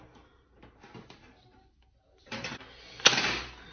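Wire cutters working through the bars of a metal wire wreath frame: faint clicks and scrapes, a clatter of the metal frame about two and a half seconds in, then a sharp snap a little over three seconds in as a bar is cut through.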